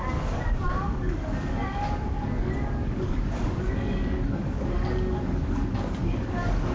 San Marco, Venezia, Italien - s. marco vallaresso
s. marco vallaresso, venezia
26 October 2009, 02:04